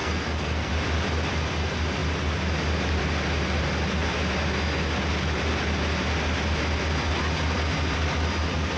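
Passenger ferry's engine running with a steady, deep drone, over the loud rush of the churning wake water at the stern.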